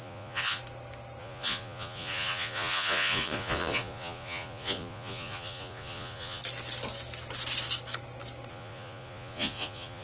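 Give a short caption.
Paper crafting at a desk.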